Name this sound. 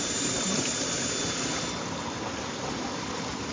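stream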